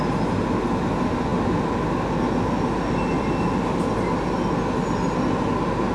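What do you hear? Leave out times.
JR East 701 series electric train running steadily, heard from inside the carriage: an even rumble of wheels on rail with a constant electrical hum.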